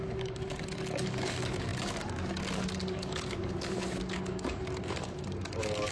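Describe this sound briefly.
Cardboard box flaps rustling and a plastic bag crinkling as hands rummage through the box and lift out a bagged part, with a few sharper clicks and knocks along the way.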